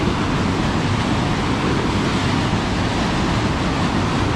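Mountain river rushing steadily below a trail crossing, a loud, even roar of running water.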